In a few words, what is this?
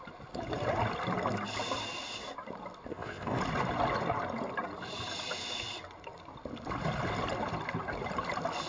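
scuba regulator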